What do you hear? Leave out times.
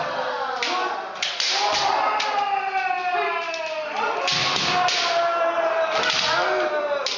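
Kendo practice: several voices shout long kiai that fall in pitch and overlap, over frequent sharp clacks of bamboo shinai striking armour and thuds of feet stamping on a wooden floor.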